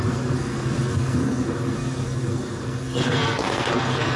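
Fireworks display: a quick cluster of sharp crackling pops about three seconds in, over a steady low rumble.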